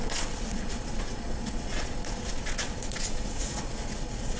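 Thick polyester cord rustling and rubbing as a plastic crochet hook is pushed through tight stitches and a loop is pulled through, with soft irregular ticks.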